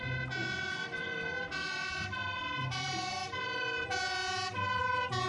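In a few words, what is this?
fire engine siren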